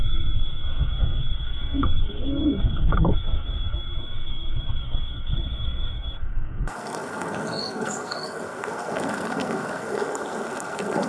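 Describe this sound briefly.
Underwater sound picked up by a camera in a waterproof housing: a deep rumble and swishing water noise with scattered clicks and knocks.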